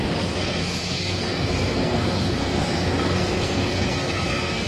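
Caterpillar 320D L hydraulic excavator working, its diesel engine running steadily under load as the machine digs, with a faint high whine coming and going.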